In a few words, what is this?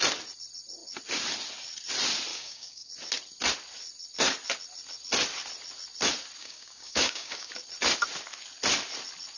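machete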